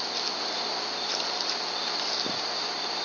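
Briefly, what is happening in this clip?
Steady high chirring of night insects, likely crickets, with a few brief louder chirps.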